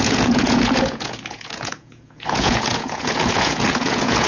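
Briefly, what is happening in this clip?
Clear plastic bag crinkling as it is handled and turned in the hands, in irregular bursts with two short pauses.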